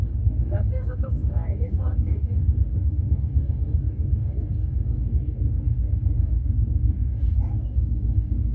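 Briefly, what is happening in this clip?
Passenger train coach interior: a steady low rumble from the running train, with people talking over it.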